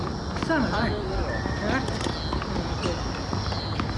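A few light knocks of tennis balls being hit and bouncing on a hard court, with a voice calling out about a second in and a steady high buzz in the background.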